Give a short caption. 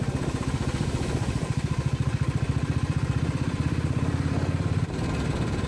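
Motorcycle engine running steadily while being ridden, a low throbbing exhaust note.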